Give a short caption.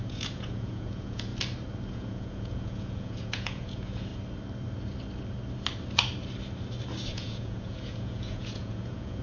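Cardstock pieces being handled and pressed into place: scattered light paper clicks, taps and short rustles.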